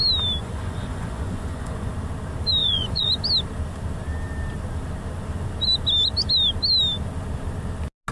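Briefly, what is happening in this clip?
Crested lark singing.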